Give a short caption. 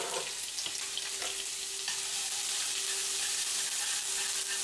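Minced garlic in oil sizzling and crackling in a hot nonstick frying pan, the sizzle growing steadier and louder as it fries.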